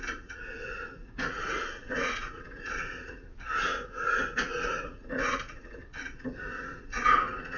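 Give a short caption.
A man breathing and gasping with exertion during pull-ups on wooden wall bars, in many quick, repeated breaths.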